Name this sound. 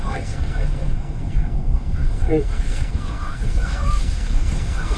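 golf club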